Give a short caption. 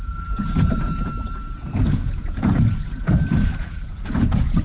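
Small waves slapping irregularly against the hull of a drifting boat, with wind buffeting the microphone. A faint high whine holds through it, stepping slightly up and down in pitch.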